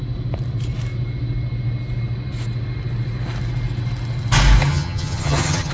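A steady low hum from the car, with a few faint clicks and a short burst of handling noise about four seconds in.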